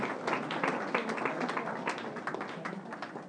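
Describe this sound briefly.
Audience applauding.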